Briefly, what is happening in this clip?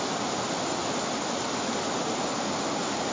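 Rushing water of the Düden River's rapids and the Upper Düden Waterfall: a steady, unbroken roar of water.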